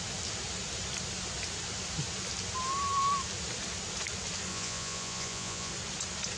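One short whistle-like animal call about two and a half seconds in, level in pitch with a slight rise, over a steady outdoor hiss and low rumble. A few faint clicks fall in the second half.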